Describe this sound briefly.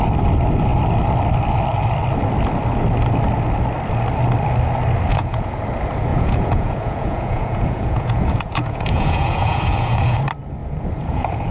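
Steady wind buffeting and rolling rumble from a moving bicycle picked up by a bike-mounted action camera, with a few short hisses and scattered clicks and rattles.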